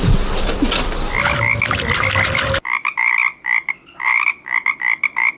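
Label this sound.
frog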